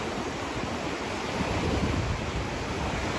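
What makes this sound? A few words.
ocean waves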